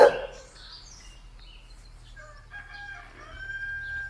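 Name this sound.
rooster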